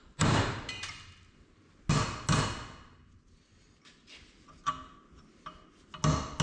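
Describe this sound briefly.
Hammer blows on a cold chisel against a partly cut-through clinch ring on a Dana 44 rear axle shaft, to crack the ring off. A few separate sharp metal strikes come first.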